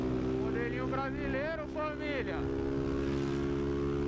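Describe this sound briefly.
Honda CG 160 motorcycle's single-cylinder engine being accelerated hard through the gears, its pitch climbing and dropping back at each gear change several times.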